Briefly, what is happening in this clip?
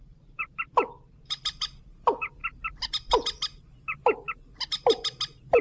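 Looped bird-lure recording of rail calls, mandar (moorhen) and ayam-ayaman (watercock).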